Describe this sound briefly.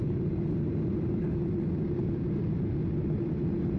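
Cabin noise of a Boeing 737-800 taxiing on its twin CFM56-7B engines at low power, heard from inside the cabin: a steady rumble with a constant low hum.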